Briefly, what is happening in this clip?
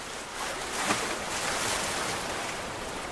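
Ocean waves washing, fading in from silence.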